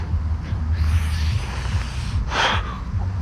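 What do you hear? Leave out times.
A man breathing hard through a set of pull-ups.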